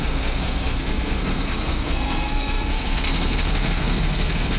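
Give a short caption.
Double-headed BB304 diesel-hydraulic locomotives running at low throttle, a steady low engine rumble, as the train creeps slowly past the platform.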